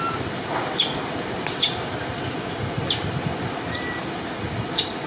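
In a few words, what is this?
macaque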